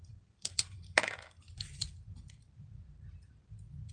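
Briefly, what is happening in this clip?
Plastic clicks from a 3D-printed mechanical counter being handled and turned: scattered single clicks.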